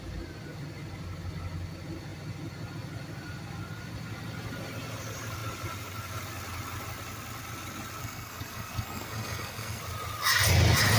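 A 1989 Chevy pickup's freshly built, throttle-body-injected roller-cam engine idles steadily just after start-up. Near the end it is suddenly revved up at the throttle.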